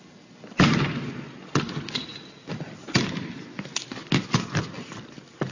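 A basketball bouncing on a hardwood gym floor: one loud echoing hit about half a second in, then a run of uneven dribbles, with a short high sneaker squeak in the middle.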